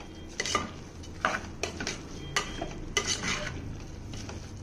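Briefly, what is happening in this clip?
Slotted metal spatula stirring soaked rice into frying masala in an aluminium pressure cooker.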